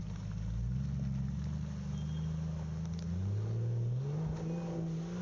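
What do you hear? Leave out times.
Off-road 4x4's engine revving under load in a muddy creek, its pitch rising and falling as the throttle is worked.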